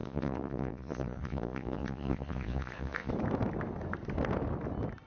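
Wind buffeting the camcorder microphone in uneven gusts, with faint voices of people nearby underneath.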